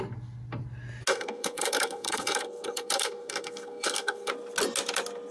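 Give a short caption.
Steel wrenches clicking and clinking on hydraulic line fittings as the fittings are tightened, in irregular sharp metallic ticks.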